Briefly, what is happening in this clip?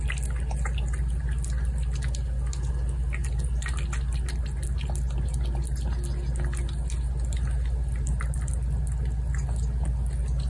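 A cat eating shredded chicken from a plate: many small wet chewing and smacking clicks, scattered irregularly over a steady low hum.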